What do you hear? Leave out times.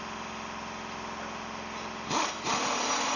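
Impact wrench hammering in long runs while tightening the tow-bar mounting bolts under a van.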